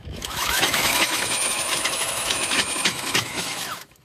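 Electric core drill with a toothed core bit grinding into a stone wall: the motor winds up to speed, runs with a harsh rattling grind, and cuts off suddenly about four seconds in.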